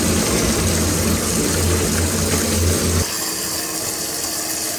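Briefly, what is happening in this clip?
Water running from a tap into a container being filled.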